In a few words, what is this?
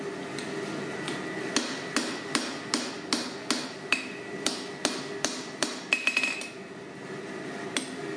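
hammer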